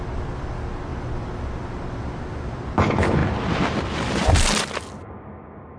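A low steady rumble, then a sharp crack about three seconds in, followed by a rising noisy rush and a loud, heavy boom about a second later. The boom is the loudest sound, and the sound then cuts off abruptly.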